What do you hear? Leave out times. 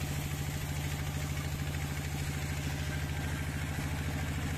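Band sawmill running with a steady low machine hum.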